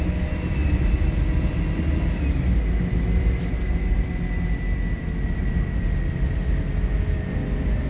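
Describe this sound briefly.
City bus heard from inside the passenger saloon while driving: a steady low engine rumble.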